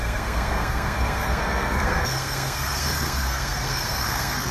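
City road traffic noise: a steady rumble of cars driving past.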